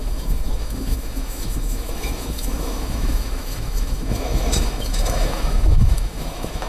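A steady low background hum with only faint handling sounds. A louder, noisy rush of sound starts suddenly just before the end.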